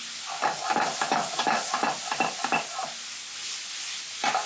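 Beef and vegetables sizzling in a hot frying pan as a freshly added soy sauce and red wine vinegar seasoning boils down off the flame, with the pan tossed and stirred in a run of clattering knocks for a couple of seconds.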